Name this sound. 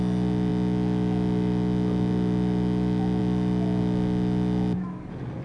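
mains hum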